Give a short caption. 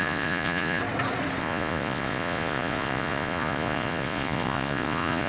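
Street noise: voices of a crowd talking over road traffic.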